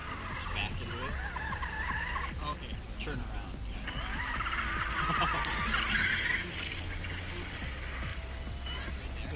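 Radio-controlled monster truck driving through mud, its motor and gears whining up and down in pitch with the throttle. The whine is loudest about five and a half seconds in as the truck passes close by, then fades as it drives off.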